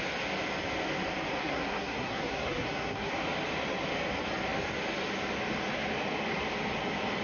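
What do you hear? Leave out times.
Jet turbine noise on an airport apron.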